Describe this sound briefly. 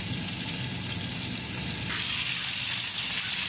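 Steady sizzling hiss from a hot pot of raw crabs and chopped onions, with a few knocks and scrapes as a wooden spatula turns the crab shells against the pot.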